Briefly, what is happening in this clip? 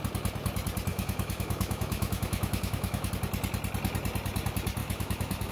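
Diesel engine driving a tubewell pump, running steadily at an even speed.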